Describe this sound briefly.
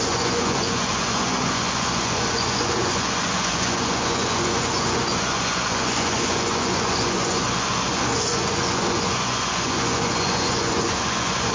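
Vertical milling machine running steadily as its cutter mills the spiral groove of a traverse shaft, fed by hand.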